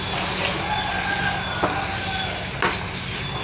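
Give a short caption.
Beef and vegetables stir-frying in a nonstick frying pan, a steady sizzle.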